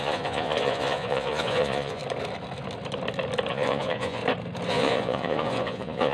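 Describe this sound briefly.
A plastic toy dump truck pushed across a rough concrete floor, its wheels grinding and rattling.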